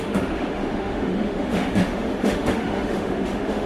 tambour train, Arkhangelsk Region, Russia - tambour train
tambour train
Recorded on Zoom H4n.
В тамбуре поезда.